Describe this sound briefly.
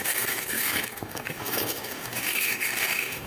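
Young hamsters scurrying and digging through crinkled paper bedding.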